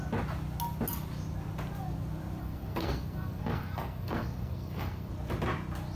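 A metal spoon clicking and knocking against a metal tin, a scattering of light separate clicks over a steady low hum.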